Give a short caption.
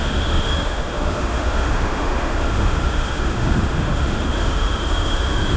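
Honda NXR Bros 160 single-cylinder motorcycle engine running steadily while riding through town, with wind rumbling over the helmet-mounted microphone.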